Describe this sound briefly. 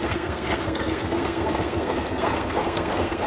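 A 1920 Huber steam traction engine running, its engine and steam exhaust going steadily at an even level.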